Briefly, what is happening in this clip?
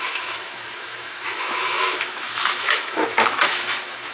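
Rotary cutter blade rolling through paper vacuum-bag filter against a cutting mat in several short scraping strokes, with paper rustling and a few sharp clacks as the acrylic ruler and cutter are handled.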